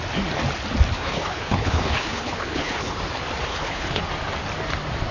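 Shallow sea water sloshing and splashing around wading legs and a wooden boat's hull as the boat is pushed off, with wind rumbling on the microphone.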